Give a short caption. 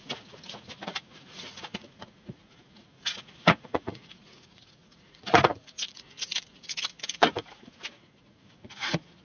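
Small plastic quick-release bar clamps being handled, positioned and tightened on a guitar headstock to hold glued binding. Irregular clicks, rattles and knocks come in scattered clusters with pauses between.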